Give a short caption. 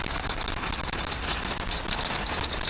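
Strong wind buffeting the microphone in a loud, steady rumble, with waves breaking against the shore rocks underneath.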